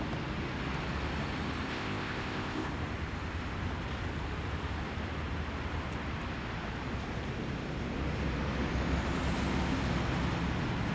Corner of Alexandra Parade and Nicholson St, Carlton - Part 2 of peculiar places exhibition by Urban Initiatives; landscape architects and urban design consultants
landscape architecture, urban initiatives pty ltd, urban design, peculiar places